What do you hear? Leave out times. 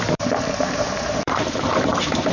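Water boiling in a kadai around a steel tiffin box of egg mixture, a steady bubbling hiss with many small scattered pops, steaming the eggs.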